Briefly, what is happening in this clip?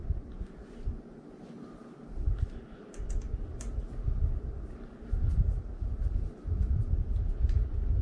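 Hands fitting the plastic pedal parts of a kayak pedal drive back together around a bungee cord: uneven low handling bumps with scattered small, sharp clicks.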